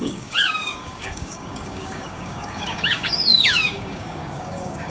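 Rubber squeaky dog toy squeaking as a dog bites it: a short squeak just under a second in, then a louder run of high squeaks falling in pitch about three seconds in.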